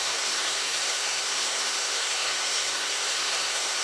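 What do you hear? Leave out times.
DeWalt benchtop table saw running at speed with a steady motor whine while a crosscut sled feeds Honduran mahogany through the blade.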